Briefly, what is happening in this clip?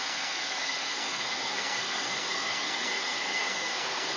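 Steady, loud rushing air noise from an underground station's ventilation system, which the uploader takes for the station's blower.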